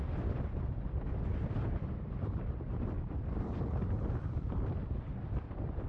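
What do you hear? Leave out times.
Strong wind buffeting the microphone: a steady, heavy low rumble with no break.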